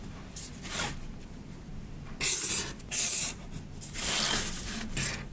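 Marker pen drawing straight lines along a ruler on brown cardboard: several short strokes, the loudest about two to three seconds in.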